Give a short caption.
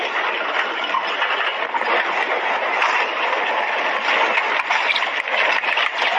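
Landslide sliding down a mountainside: a steady, loud rushing noise of earth and debris pouring down the slope, with no separate crashes standing out.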